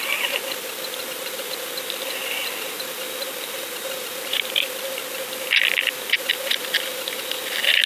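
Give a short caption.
Bursts of rapid clicking and rattling over a steady hum, picked up through an underwater fishing camera's housing. The clicking comes in several separate bursts with quieter stretches between.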